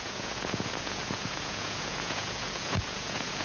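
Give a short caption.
Steady hiss and crackle of an old, worn film soundtrack, with a few sharp clicks.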